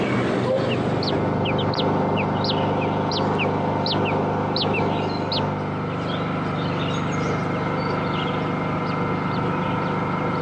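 A bird calling: a run of short, high, downward-sliding notes, about three every two seconds, that stops about halfway through. Under it runs a faint, low, steady hum.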